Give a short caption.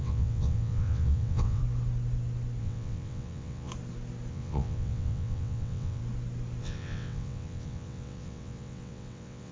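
Small steel parts of an antique Forehand Arms revolver clicking against each other as they are fitted into the frame by hand.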